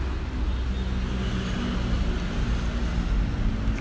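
An engine idling steadily: a continuous low drone that holds the same pitch and level throughout.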